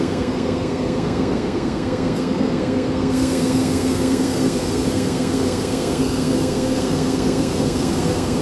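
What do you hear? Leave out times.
Steady mechanical drone of trains in a railway station, with a few held low tones.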